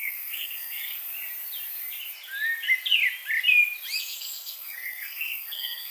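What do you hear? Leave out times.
Several birds chirping and twittering in short, scattered bursts.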